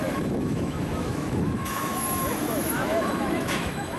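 Indistinct distant voices over a steady low rumbling noise.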